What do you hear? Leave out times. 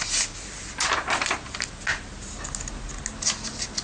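Pages of a comic book turned by hand.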